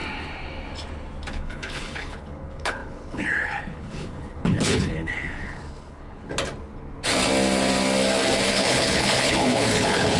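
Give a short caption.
Handheld power driver running nuts onto bolts on a steel tool cart.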